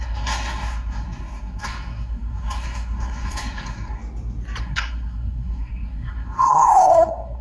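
African grey parrot making a few short scratchy sounds, then one loud whistle that falls in pitch near the end.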